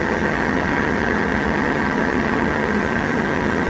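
Steady electrical hum with an even hiss behind it, unchanging throughout: room tone with no distinct event.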